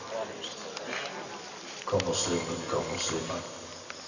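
A faint, indistinct man's voice over a sound system, with a steady high-pitched whine underneath and two brief brighter swells of it near the end.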